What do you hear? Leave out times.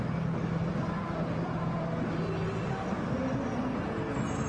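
Steady road-traffic noise: a dense din of car engines.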